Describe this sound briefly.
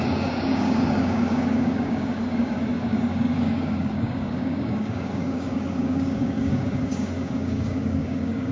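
Farm tractor pulling a boom sprayer, its engine running steadily.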